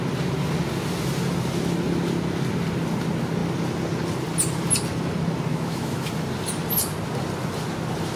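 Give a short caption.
Infant long-tailed macaque squeaking.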